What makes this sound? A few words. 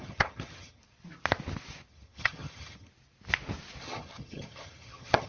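adjusting instrument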